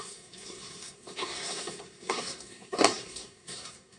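Wooden spatula stirring and scraping thick chicken masala around a nonstick pot, in several short strokes, the loudest about three seconds in.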